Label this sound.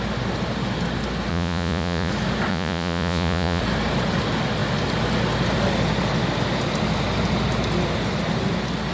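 rain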